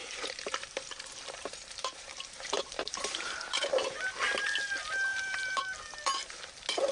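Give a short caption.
A metal spoon stirring and scraping food frying in oil in a clay pot, with irregular scrapes and knocks against the pot over a light sizzle.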